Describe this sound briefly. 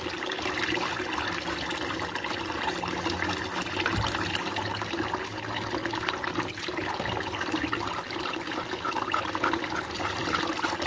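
Tap water running steadily into a plastic basin in a stainless steel sink, with irregular small scrapes and splashes as a knife scrapes a piece of beef hide under the stream.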